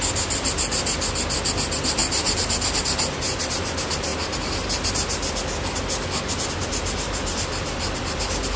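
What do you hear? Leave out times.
Coloured pencil scratching on paper in rapid back-and-forth shading strokes, colouring in an area of a drawing.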